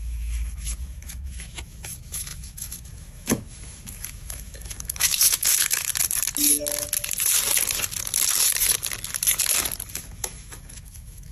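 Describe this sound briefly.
A Magic.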